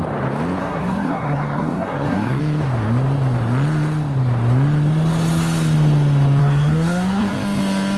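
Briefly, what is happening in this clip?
Trials car engine revving up and down under load as the car claws up a muddy grass slope.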